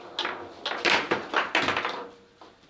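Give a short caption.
Table football play: the ball being struck by the rod-mounted players and the rods rapping against the table in irregular clusters of sharp knocks and thuds.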